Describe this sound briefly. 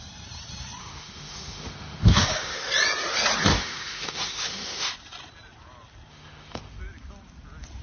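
Radio-controlled cars running on a grass field, their motors giving a faint whine that rises and falls. Several sharp knocks.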